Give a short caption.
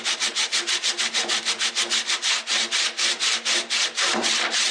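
Hand saw cutting across a thick timber beam with fast, even back-and-forth strokes.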